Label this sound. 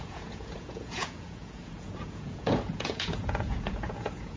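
handling noise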